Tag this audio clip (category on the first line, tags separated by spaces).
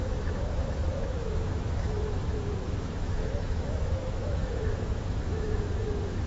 Soundscapes > Nature
alice-holt-forest artistic-intervention